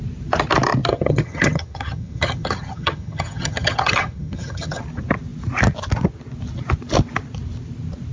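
Handling noise: irregular clicks, taps and rustling as small objects are rummaged in a plastic basket and the phone is moved about, with a couple of sharper knocks about one and a half and five and a half seconds in.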